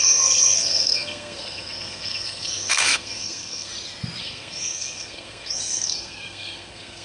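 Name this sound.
camera shutter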